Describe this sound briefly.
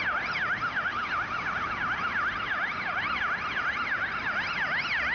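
Emergency-vehicle sirens on passing Swedish rescue vehicles and an ambulance: a two-tone hi-lo siren.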